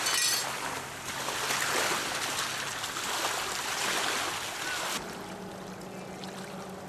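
Ocean surf and wind noise with a brief click a little under half a second in. From about two-thirds of the way through the hiss thins, leaving a low steady hum.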